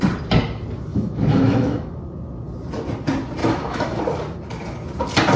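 Kitchen handling noises: several scattered knocks and clicks as things are moved and set down, with a short rustle about a second in.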